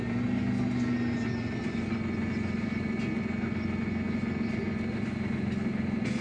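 Iveco Urbanway 18 CNG articulated bus idling at a standstill, heard from inside the bus as a steady, even engine hum.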